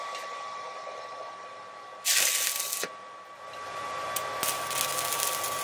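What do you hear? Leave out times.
Arc welding a steel pipe to a steel base plate.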